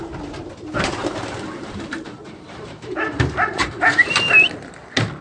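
Domestic racing pigeons cooing in and around the loft, with a few sharp knocks and a short high squeak about four and a half seconds in.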